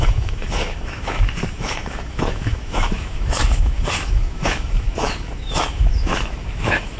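Footsteps on a gravel road, about two steps a second.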